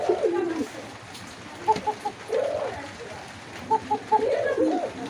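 Domestic pigeon cooing: repeated phrases of a few short notes followed by a longer coo that rises and falls in pitch, about one phrase every two seconds.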